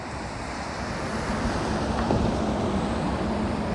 Soundscapes > Urban
Bus driving by recorded on an iPhone in an urban area.
bus, transportation, vehicle